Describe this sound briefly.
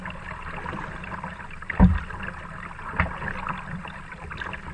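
Kayak being paddled on calm river water, with a steady wash of water noise from the strokes. A few sharp knocks stand out.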